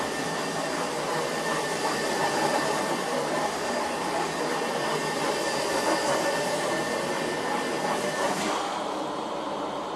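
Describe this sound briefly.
Carpet extraction machine running with a Rotovac rotary wand: a steady vacuum rush with a constant whine.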